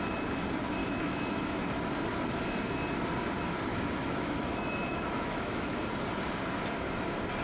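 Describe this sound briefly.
Airliner jet engines running steadily: an even rumble with several steady whining tones over it, holding level with no rise or fall.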